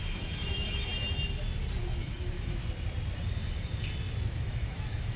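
Road traffic on a busy street, a steady low rumble, with a vehicle horn sounding for nearly two seconds at the start.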